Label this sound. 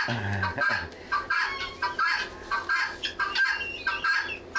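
chicken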